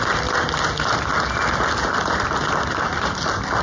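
Audience and seated concert band applauding, a dense patter of many hands clapping that thins out near the end.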